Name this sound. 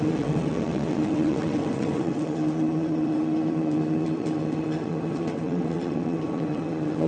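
bus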